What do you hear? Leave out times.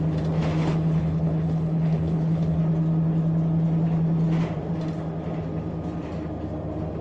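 John Deere 8.1G natural-gas engine of a Blue Bird Xcel 102 CNG transit bus, heard from the rear seats, running under load with a steady drone. The drone eases off and picks up again a few times.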